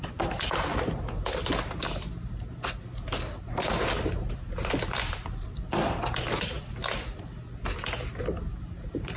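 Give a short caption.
Pages of a thick hardcover art book being turned by hand, one after another: a quiet run of short papery swishes and flaps, a couple of them sharper slaps.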